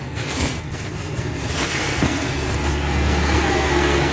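Eastman 8-inch straight-knife fabric cutting machine running, a steady motor hum with a hiss over it that grows louder about two seconds in.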